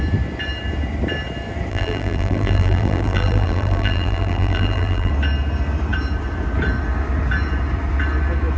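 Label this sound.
freight train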